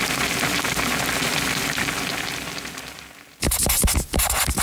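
A soft crackling hiss fades out over the first three seconds. Then a pen or marker scratches quickly across paper in short strokes, louder than the hiss, writing out the title.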